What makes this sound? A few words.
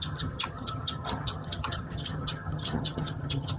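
ticking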